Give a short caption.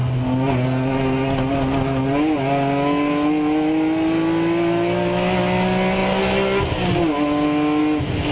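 BMW Z4 M Coupé race car's straight-six engine heard from inside the cabin, running hard under full acceleration. Its note climbs slowly through long pulls and drops sharply at three upshifts.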